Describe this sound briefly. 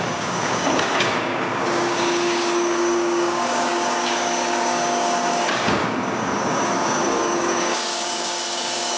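Loud, steady hiss and hum of forge-shop machinery around a CNC hydraulic die-forging hammer at work, broken by a few sharp knocks as the hammer strikes hot workpieces in the die.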